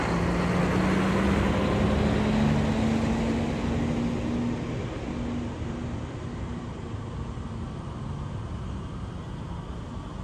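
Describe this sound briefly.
Heavy diesel trucks (an Isuzu Giga, a Hino Profia and a Mitsubishi Fuso Super Great) drive off a car ferry's ramp one after another, their engines running steadily.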